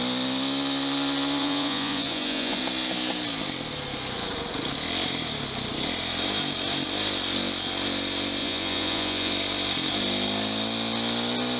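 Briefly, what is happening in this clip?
Yamaha YZ450F single-cylinder four-stroke dirt bike engine under way, its pitch rising and falling as the throttle is rolled on and off through the gears.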